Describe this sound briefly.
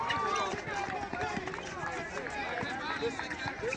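Outdoor pickup basketball game: many voices of players and spectators talking and calling out at once, with a basketball bouncing on the asphalt court and players' running feet.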